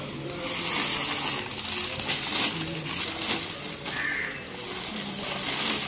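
A plastic sack crinkling and rustling as it is handled, with a few sharper rustles among the quieter ones. Faint voices sound in the background.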